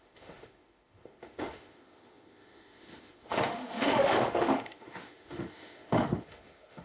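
Kitchen handling: a fridge door is opened and a plastic water jug is taken from its door shelf, with a loud stretch of rattling about halfway in, then a sharp thud of a door a second or so later, and lighter knocks and clicks around it.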